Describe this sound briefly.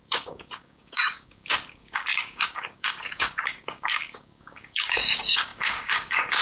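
Close-miked chewing of a mouthful of rice and vegetables: many short wet mouth sounds in quick succession.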